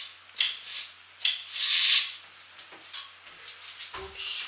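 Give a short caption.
Window or balcony door being shut and latched: a run of knocks, clicks and short rustling swishes, over a faint steady hum.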